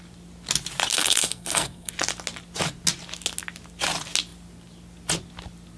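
Thick, creamy clay butter slime being stretched, folded and pressed by hand, giving a dense crackle about half a second in and then scattered small pops and clicks.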